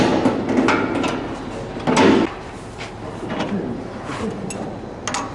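Metal clanking and clattering as a clamp tool is fitted around a cow's hind hoof in a metal hoof-trimming crate. There are two louder clatters, one at the start and one about two seconds in, and sharp clicks near the end.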